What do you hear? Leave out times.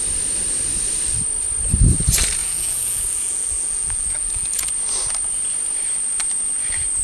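Insects trilling in a thin, steady, high-pitched tone.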